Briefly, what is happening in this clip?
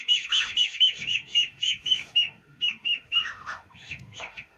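Muscovy ducklings peeping.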